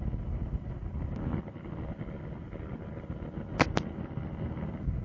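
Low rumbling wind noise buffeting the microphone, with two sharp clicks in quick succession about four seconds in.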